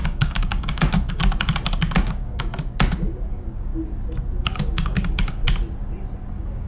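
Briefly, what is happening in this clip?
Typing on a computer keyboard in bursts of rapid key clicks, with a few louder single clicks among them.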